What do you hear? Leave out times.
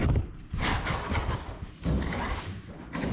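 Handling noise of an electrical cable being worked and pulled through the small hole of a wall outlet box: irregular scraping and rustling with a few sharp knocks.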